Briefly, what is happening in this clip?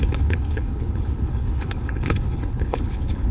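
Car driving over a rough sandy track, heard from inside the cabin: a steady low rumble of engine and road, with frequent sharp rattles and clicks from loose things inside the car.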